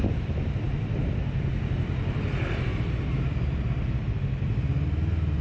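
Bristol Veloce 500 motorcycle's engine running steadily as the bike rides along at low speed, with wind noise on the microphone.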